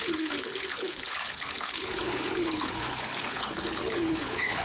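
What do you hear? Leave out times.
Pigeons cooing over and over in low repeated phrases, with a faint steady hiss of oil frying underneath.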